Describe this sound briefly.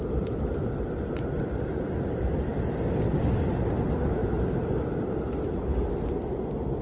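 Storm sounds.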